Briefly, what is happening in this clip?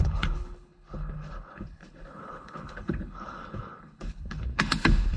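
Driver's airbag module being pressed into an Audi RS7 flat-bottom steering wheel.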